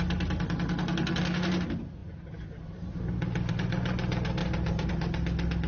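Scania V8 diesel truck engine run hard under throttle, with a rapid, even exhaust beat and black smoke pouring out; the sound dips briefly about one and a half seconds in, then comes back up to full.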